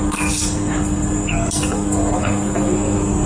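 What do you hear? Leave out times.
A metal spoon and chopsticks clinking against a stainless-steel bowl while eating, about nine sharp, irregular clinks, over a steady hum.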